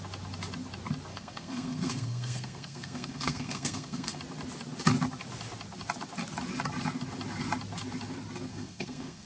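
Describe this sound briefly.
Irregular light clicks, taps and rustles of hands handling and repositioning a taped matte board to straighten it, over a low steady hum.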